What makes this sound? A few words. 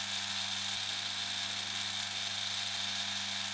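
lathe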